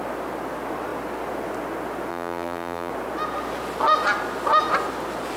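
Canada goose honking: a faint short call about three seconds in, then two louder honks about half a second apart, over a steady background hiss.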